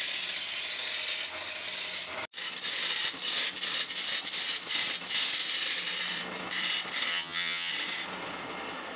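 A tool pressed against spinning wood on a lathe, cutting and scraping with a steady hiss. It breaks off for an instant about two and a half seconds in, then fades near the end into a few sharp knocks.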